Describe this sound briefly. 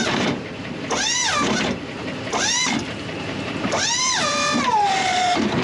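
A truck engine runs steadily.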